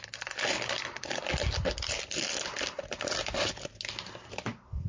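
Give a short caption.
Foil Pokémon trading-card booster pack being torn open by hand, the wrapper crinkling and tearing in many quick crackles.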